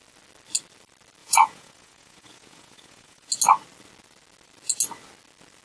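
Computer mouse clicks with silence between them: two single clicks in the first second and a half, then two quick double clicks later on.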